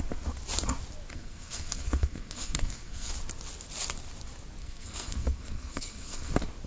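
Footsteps through dry fall leaves and brush: an irregular run of rustling, crackling steps with low thuds underneath.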